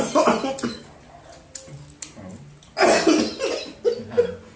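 A man coughing hard, set off by spicy chili sauce: one fit right at the start and a louder one about three seconds in, followed by a couple of short coughs.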